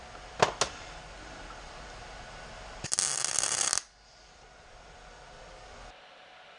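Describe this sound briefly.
MIG welder arc welding the steel snout of a torque converter.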